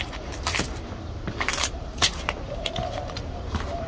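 A scatter of faint, irregular clicks and crackles, a dozen or so, with no steady rhythm.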